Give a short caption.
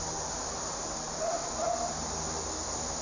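Steady high-pitched drone of insects.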